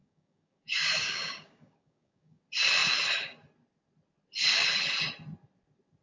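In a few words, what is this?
breathing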